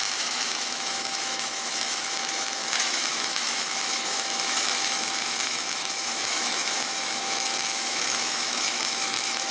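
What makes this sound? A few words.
MIG welder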